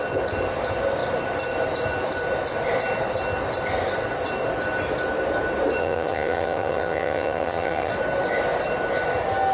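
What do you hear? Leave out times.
LGB G-scale model trains running on the garden layout: an even running sound of motors and wheels on the rails.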